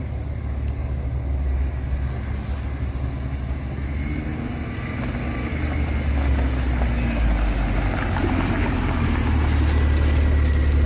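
1999 Suzuki Every Join Turbo kei van's 660 cc three-cylinder turbo engine running as the van drives across a grassy field. It is a low, steady engine note that grows gradually louder as the van comes closer.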